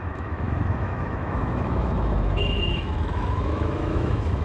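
Vehicle riding noise, a steady rumble of engine and wind on the road, with a short horn toot about two and a half seconds in.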